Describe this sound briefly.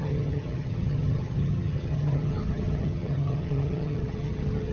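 Translink diesel multiple-unit train heard from inside the carriage while moving.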